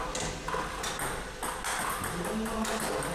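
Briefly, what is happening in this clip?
Table tennis balls clicking in quick, uneven succession: celluloid-plastic balls bouncing on the table and being struck by a bat during machine-fed practice.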